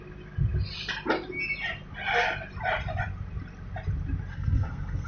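Backhoe loader's engine running low and steady while its rear bucket digs into soil, with repeated short bird calls, like hens clucking, over it from about half a second in.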